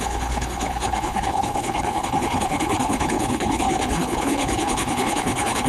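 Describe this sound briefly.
Grey coloured pencil shading on drawing-pad paper: a steady run of quick back-and-forth strokes, a soft rapid scratching.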